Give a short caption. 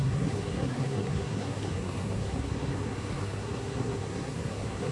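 Road traffic: a steady engine hum throughout.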